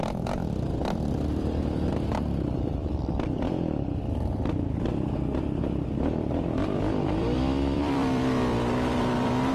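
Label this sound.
ATV engine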